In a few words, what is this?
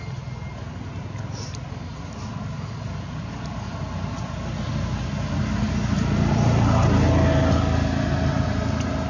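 vehicle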